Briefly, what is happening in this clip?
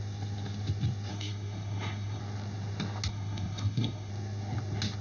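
Scattered light clicks and taps of hands and a screwdriver against the plastic housing of a DeWalt DCS355 oscillating multi-tool as its T15 Torx screws are undone.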